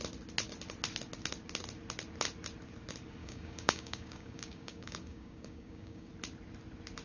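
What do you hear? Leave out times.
Campfire burning in a metal fire basket, crackling and popping in irregular sharp snaps.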